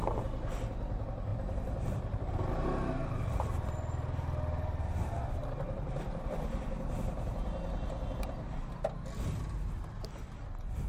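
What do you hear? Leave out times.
Yamaha R15 V4's 155 cc single-cylinder engine idling steadily as the bike is eased out of a parking spot, a low, even running sound with a few small clicks.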